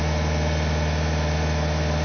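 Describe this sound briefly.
PowerBoss Armadillo 10X ride-on industrial sweeper's engine running steadily while its hopper is raised and lowered.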